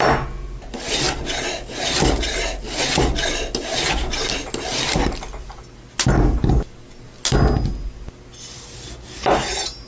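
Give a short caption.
A freshly sharpened chef's knife cutting vegetables on a bamboo cutting board: first quick cuts through a cucumber, each ending in a sharp knock of the blade on the wood.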